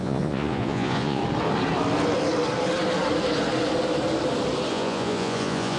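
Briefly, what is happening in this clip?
A pack of super late model stock cars racing past, several V8 engines running hard at once, their pitch rising and falling as the cars come by and pull away.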